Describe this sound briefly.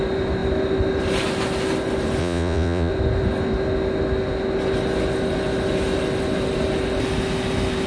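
CNC vertical lathe running with the cast iron turbo compressor housing spinning in its chuck.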